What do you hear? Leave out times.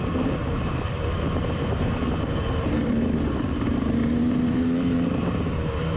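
KTM off-road motorcycle engine running under riding load, its pitch rising and falling again and again as the throttle is opened and closed.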